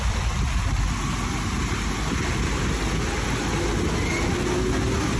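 Engine and road noise of a moving vehicle heard from on board, with a low rumble of wind on the microphone.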